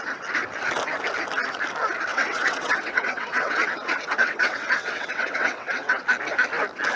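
A flock of ducks and geese calling over one another, a steady, unbroken chatter of quacks and honks.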